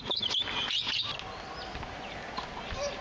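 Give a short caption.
Tennis rally on a hard court: sharp pops of a racket striking the ball and the ball bouncing, several in a row, with birds chirping in the background.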